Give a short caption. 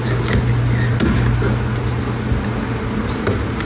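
Scissors snipping through clear plastic toy packaging, and the thin plastic crinkling as it is handled: scattered sharp clicks and crackles.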